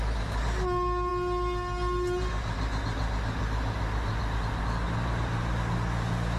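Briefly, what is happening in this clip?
Matheran toy train's narrow-gauge diesel locomotive running with a steady low engine rumble.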